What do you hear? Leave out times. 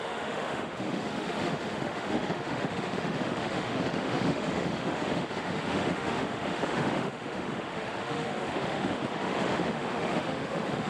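Boeing 737-800's CFM56-7B jet engines at takeoff thrust during the takeoff roll and climb-out, a steady rushing jet noise mixed with heavy wind buffeting the microphone.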